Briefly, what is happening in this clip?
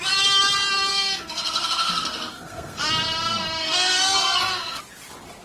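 Zwartbles lambs bleating: about five quavering calls of differing pitch, some overlapping, from more than one lamb.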